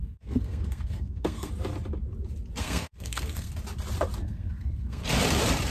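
Plastic takeout bag rustling and crinkling as food containers are unpacked onto a table, with a few light knocks; the loudest crinkling comes near the end.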